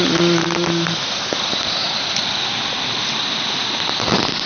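Insects chirring steadily with a thin, high, unbroken tone over a background hiss. Light clicks and rustles come from a fishing net being handled, clustered near the start and near the end. A short low hum sounds in the first second.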